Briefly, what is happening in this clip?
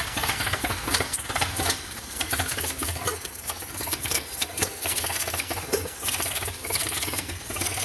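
1914 Holt 45 hp combine harvester engine running on its first run, its firing beats uneven and swelling in loudness.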